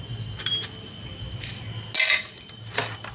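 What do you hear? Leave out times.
Metal tools and engine parts clinking against each other.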